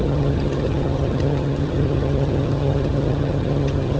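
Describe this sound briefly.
Steady cabin noise inside an Embraer 195 airliner: a deep, even rumble from its General Electric CF34 turbofans and airframe, with a steady hum above it.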